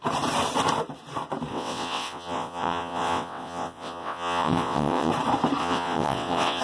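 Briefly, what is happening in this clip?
Cardboard box and packing being handled: a couple of sharp clicks.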